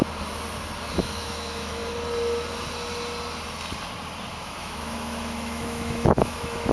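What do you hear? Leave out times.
Diesel engine of a Volvo EC210 excavator running under load, with a hydraulic whine that comes and goes as the boom and bucket move. Several sharp knocks and clatters stand out over the engine.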